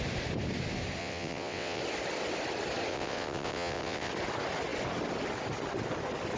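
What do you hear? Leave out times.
Sea surf washing steadily onto a sandy beach.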